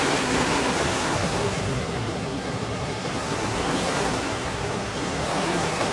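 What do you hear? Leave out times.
Loud, steady rush of white water pouring over rock in the Katashina River gorge at Fukiware Falls.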